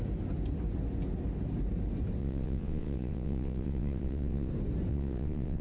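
Steady rumble of jet engines and airflow inside an airliner's cabin by the wing during the descent to landing, with a faint steady hum and a couple of faint clicks about half a second in.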